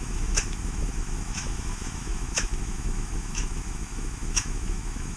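Soft, sharp ticking at an even pace of about one tick a second, over a low steady rumble.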